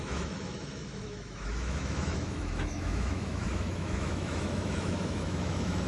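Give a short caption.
Heavy diesel earthmoving machinery working, the engine running hard throughout.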